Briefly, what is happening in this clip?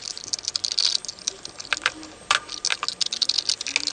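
Screwdriver prying and tapping at the snap fits of a Proxxon TBS 12 drill press head housing, working it open: a string of irregular small clicks and taps.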